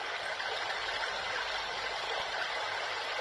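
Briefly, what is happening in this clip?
Waterfall: a steady, unbroken rush of falling water, mostly hiss-like with little deep rumble.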